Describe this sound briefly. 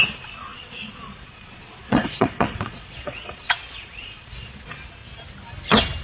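Small glass liquor bottles being set down on a table one at a time, each landing with a sharp knock or clink, about half a dozen spaced irregularly through the stretch.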